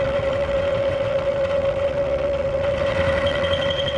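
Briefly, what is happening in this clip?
Milling machine with a 5/8 inch four-flute high-speed steel end mill plunge-cutting a steel block.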